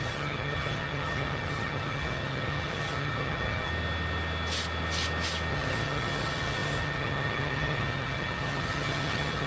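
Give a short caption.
Heavy engine running steadily with a deep hum over a wash of noise.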